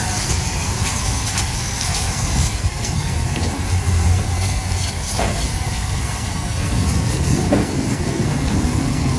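Water from a handheld shower sprayer running over a wet cat's fur and splashing into a stainless steel sink, over a steady low rumble that grows louder in the second half.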